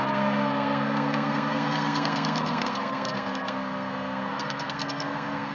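A fire engine's motor runs steadily and drops off about two and a half seconds in. Over it, a higher whine slowly falls in pitch.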